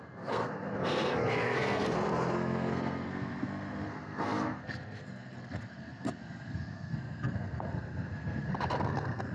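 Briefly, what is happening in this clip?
City street traffic.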